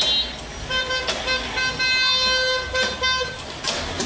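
Vehicle horns honking in street traffic: a short high beep near the start, then a longer steady horn blast lasting about two and a half seconds. Metal spatulas clink and scrape on an iron griddle a few times.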